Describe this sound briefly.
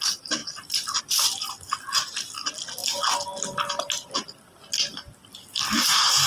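Close-miked eating: a person chewing mouthfuls of rice and scrambled egg, with many small wet mouth clicks, smacks and some crunching. Fingers mix the food on a steel plate in between.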